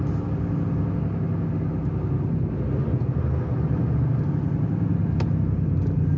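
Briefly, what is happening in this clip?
Engine and road noise of a moving vehicle heard from inside its cab: a steady low hum that swells and eases several times.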